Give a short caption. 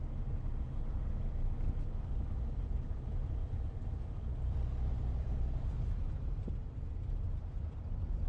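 1984 Daihatsu Hijet 1000 under way, heard from inside the cab: a steady deep engine drone with road noise while driving at an even pace.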